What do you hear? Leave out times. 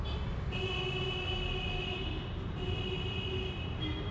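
Steady street traffic rumble.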